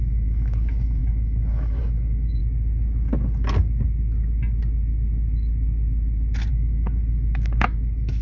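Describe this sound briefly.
Steady low hum of a car engine running, heard from inside the cabin, with a few sharp clicks scattered through it.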